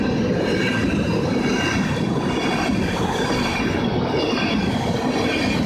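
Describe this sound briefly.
Tank cars of a freight train rolling past close by: a steady rumble of steel wheels on rail, with a rhythmic clatter over the rail joints and a high, wavering metallic squeal from the wheels.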